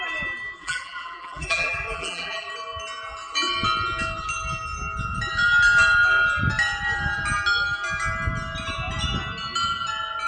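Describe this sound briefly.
Metal temple bells struck again and again at irregular intervals, their ringing tones overlapping.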